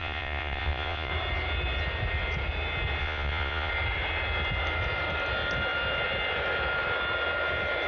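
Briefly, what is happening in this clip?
Boeing 727's three Pratt & Whitney JT8D turbofans running at low power as the jet taxis.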